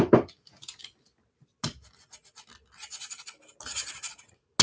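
A short breathy laugh, then faint scratchy rustling with a single click and a quick run of light ticks.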